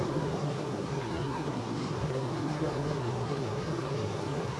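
13,500 BTU RV rooftop air conditioner's blower fan running steadily in the ceiling unit directly overhead, a loud even whooshing hum.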